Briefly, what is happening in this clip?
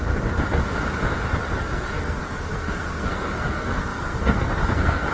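Steady drone of a motorized outrigger boat's engine under way, mixed with wind rushing over the microphone and water washing along the hull.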